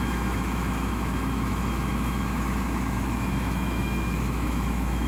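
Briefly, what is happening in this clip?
An engine running steadily and loudly.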